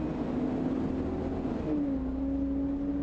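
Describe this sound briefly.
Volvo B7TL double-decker bus with a ZF automatic gearbox under way, heard from inside the passenger saloon.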